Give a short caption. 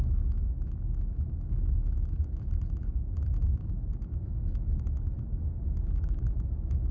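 Steady low road and engine rumble of a moving car, heard from inside the cabin.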